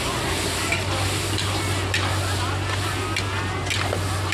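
Stir-fry sizzling in a large metal wok while a metal ladle and spatula turn it, with several sharp clinks of metal striking the wok.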